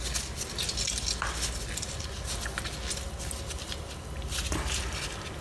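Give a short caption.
A lemon squeezed by a gloved hand through a small mesh strainer: faint wet squishing and crackling of the peel and pulp, with a few light clicks.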